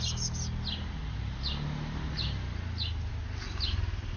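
A small bird calling: a quick cluster of high chirps at the start, then a short, high, falling chirp repeated about every three-quarters of a second. A steady low rumble runs underneath.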